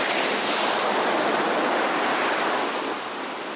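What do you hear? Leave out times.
Small ocean waves breaking and washing up a sandy beach.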